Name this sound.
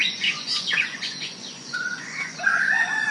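bird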